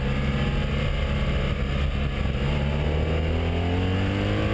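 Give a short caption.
BMW R1200 boxer-twin motorcycle engine heard from the rider's seat while descending a winding road. The engine note rises and falls several times as the rider rolls on and off the throttle through the bends, over steady wind noise on the microphone.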